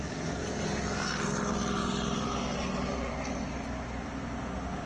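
Diesel locomotive engines rumbling steadily as the units approach, swelling briefly about a second in and then easing off a little.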